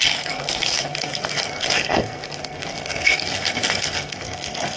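Hands handling crinkly pink craft material and a glue stick: faint crinkling with a few scattered light clicks and taps.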